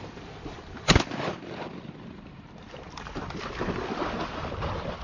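A single shotgun shot about half a second in, sharp with a short echo. It is followed by a rising, steady sloshing of water.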